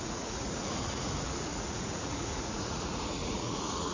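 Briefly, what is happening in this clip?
Steady, loud rushing noise spread evenly from deep rumble to high hiss, with no distinct events.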